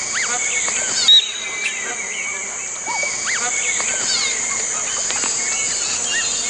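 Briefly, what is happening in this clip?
Insect-filled nature ambience: a steady high-pitched buzzing drone with scattered short chirps.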